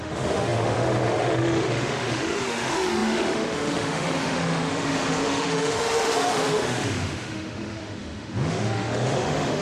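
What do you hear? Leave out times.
Dirt late model race cars' V8 engines running hard around a dirt oval, the engine pitch climbing and falling in a repeating cycle as the cars lap.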